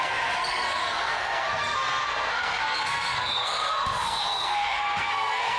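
Many voices shouting and cheering during a volleyball rally in a gym, with scattered thuds of the ball being hit and played off the floor.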